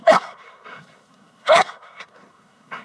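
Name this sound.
dog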